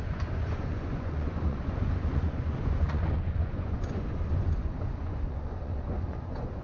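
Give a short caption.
Vehicle driving on an unpaved dirt road: a steady low rumble of engine and tyres on the track, with a few faint clicks.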